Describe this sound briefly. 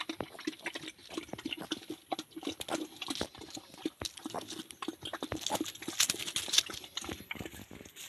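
Young piglets grunting, mixed with many short irregular crackles from dry leaves and litter as they move.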